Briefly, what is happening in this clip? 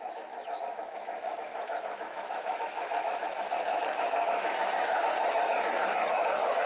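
Garden-scale model train running along its track, the locomotive and coach wheels running steadily on the rails.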